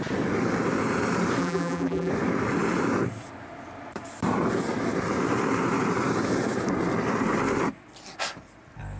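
Flame jet from a lit aerosol spray-paint can, a steady rushing hiss of burning spray, in two long bursts with a pause of about a second between them. It stops about seven and a half seconds in, leaving a few faint clicks.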